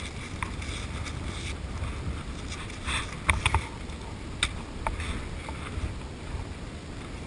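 Wind buffeting the microphone as a steady low rumble, with a few sharp clicks and knocks around the middle and one near the end as the camera and the ski it sits by are handled.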